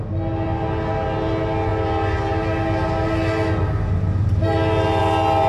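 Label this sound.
train horn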